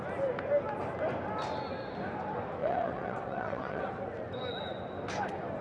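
Background chatter of voices at an outdoor football practice, with a few sharp smacks of footballs being thrown and caught; the loudest smack comes near the end.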